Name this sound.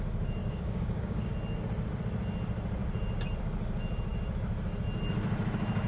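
truck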